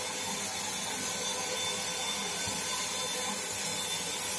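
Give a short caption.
Black+Decker HVLP400 electric paint spray gun running steadily, its turbine giving a constant whine and rush of air while it sprays paint.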